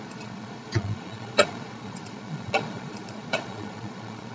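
Four faint, sharp computer mouse clicks spread over a few seconds, against near-silent room tone.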